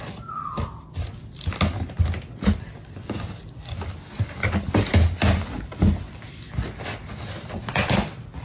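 Scissors cutting the packing tape on a cardboard box, then the box's cardboard flaps being pulled open, with scattered knocks and scrapes; a few loud thumps on the cardboard a little past halfway and again near the end.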